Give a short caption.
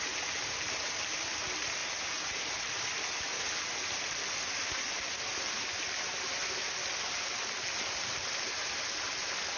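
Fountain water falling and splashing steadily into a shallow pool, a constant hiss of drops on the water surface.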